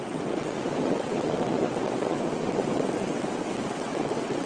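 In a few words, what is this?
surf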